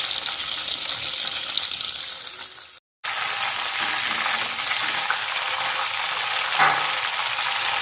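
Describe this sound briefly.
Batter-coated chicken pieces deep-frying in hot oil in a steel kadai.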